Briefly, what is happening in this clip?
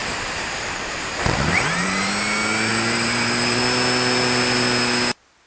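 Air rushing past a model glider's onboard camera.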